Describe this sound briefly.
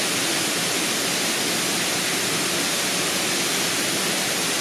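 Steady rushing water of a mountain stream or waterfall, an even roar with no breaks.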